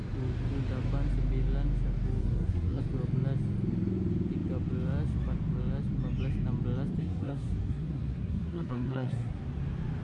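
A voice counting aloud in Indonesian, unhurried, over a steady low rumble in the background.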